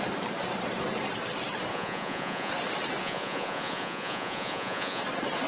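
Steady outdoor ambience: an even, faint hiss of water and wind, with no calls or distinct events.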